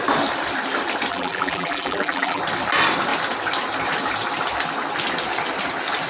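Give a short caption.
A pot of curry cooking on a gas stove, giving a steady hissing, bubbling noise. Several sharp clinks of a metal spatula against the pot are scattered through it.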